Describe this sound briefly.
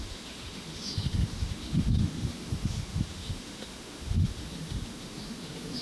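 Small birds chirping and trilling, with irregular low gusts of wind rumbling on the microphone.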